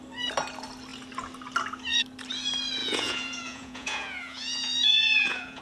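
Kitten meowing again and again in high-pitched calls, the loudest near the end, over a steady low hum.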